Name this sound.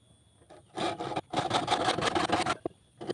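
handsaw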